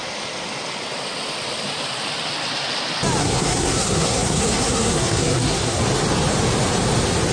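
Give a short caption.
Rushing floodwater, an even roar of flowing water with no distinct events.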